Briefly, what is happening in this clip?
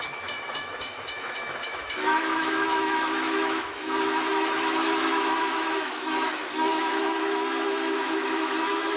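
Canadian Pacific Royal Hudson 2839's steam whistle sounding several notes at once.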